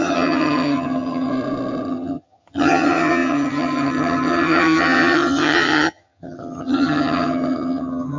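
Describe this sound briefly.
Wild boar calling.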